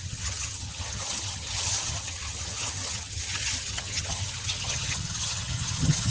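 Dry bamboo leaves and sticks rustling and crackling under hands as the sticks are laid out on the leaf litter, a dense run of small crisp ticks.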